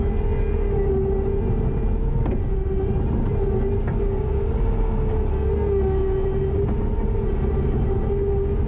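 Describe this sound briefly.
Bobcat T650 compact track loader's diesel engine and hydraulics running steadily, heard loud from inside the cab, its pitch wavering a little as the machine works dirt.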